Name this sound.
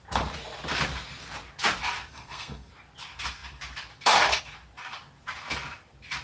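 knocking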